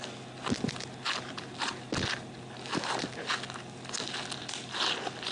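Sticky pink slime full of tiny beads being handled and pulled apart by hand, giving irregular crackles and snaps, the loudest about two seconds in.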